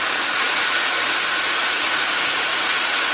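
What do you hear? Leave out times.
Power drill running steadily under load, its bit boring into the rivet that holds the front lower ball joint to the suspension arm.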